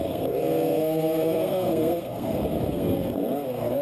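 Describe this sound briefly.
KTM 50 two-stroke minibike engine revving under throttle.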